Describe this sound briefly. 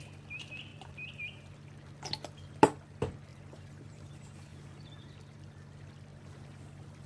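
Foamy hot water with a greasy range-hood mesh filter soaking in it, trickling and fizzing over a steady low hum.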